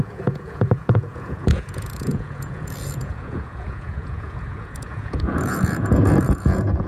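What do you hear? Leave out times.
Fishing reel being cranked to bring in a hooked catfish, with scattered knocks and clicks from handling the rod.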